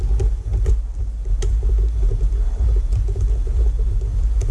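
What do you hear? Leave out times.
Scattered light metallic clicks of a steel split ring and split-ring pliers as the ring is pinched open and spun onto a solid ring, over a steady low rumble.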